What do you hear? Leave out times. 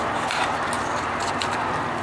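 Flat screwdriver prying a gasket-stuck plastic part off an aluminium carburetor body, giving a few sharp clicks.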